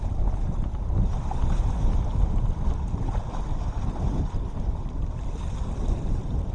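Wind buffeting the action camera's microphone: a loud, uneven low rumble.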